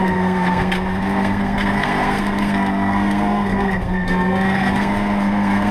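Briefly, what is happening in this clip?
Opel Astra OPC Group H rally car's engine revving hard, heard from inside the cabin.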